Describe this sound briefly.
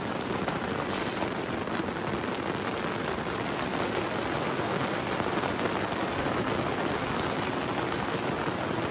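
Heavy rain pouring down in a steady hiss, heard from under a vehicle awning.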